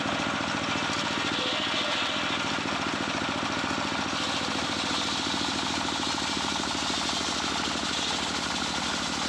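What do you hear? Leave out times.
Homemade engine-driven circular sawmill running steadily while its large blade rips a teak log lengthwise, the steady engine hum overlaid with the cutting noise.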